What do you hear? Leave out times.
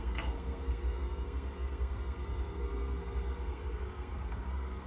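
Diesel engines of Volvo crawler excavators running steadily under load while digging, with scattered clicks and knocks.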